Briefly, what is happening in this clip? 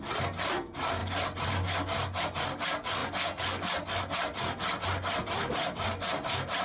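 Restored Stridsberg & Biörck PIO 275 P crosscut hand saw cutting through a wooden board held in a vise.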